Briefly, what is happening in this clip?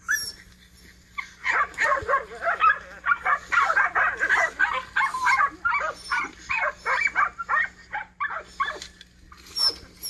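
Dogs barking and yipping in quick, uneven runs, mixed with high, falling whining yelps.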